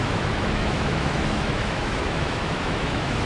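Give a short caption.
Steady, unbroken rush of falling water from a waterfall, an even hiss across all pitches with a low rumble underneath.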